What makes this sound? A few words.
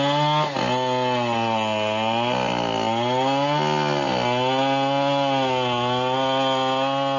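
chainsaw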